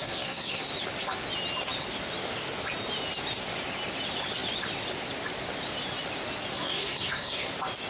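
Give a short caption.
Steady rain falling, with sharp drip clicks here and there, while many small birds chirp and twitter with quick high calls.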